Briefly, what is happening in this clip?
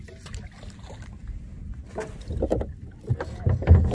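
Water slapping against a small boat's hull.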